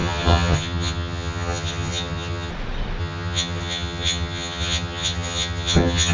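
Metal clinks and clanks from a hand winch tensioner and steel cable fittings on a zip line being worked by hand. The clinks are sharp and ringing, uneven, and start about half a second in, with the loudest cluster near the end.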